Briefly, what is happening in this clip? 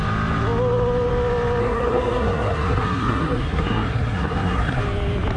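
Sport motorcycle engine accelerating through the gears.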